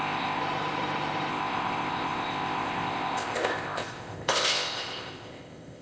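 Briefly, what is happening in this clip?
Ernault Somua Cholet 550 lathe spindle and three-jaw chuck running up and spinning with a steady hum of several tones.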